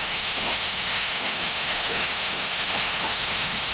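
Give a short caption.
Onion-tomato masala sizzling in hot oil in a pan, a steady hiss.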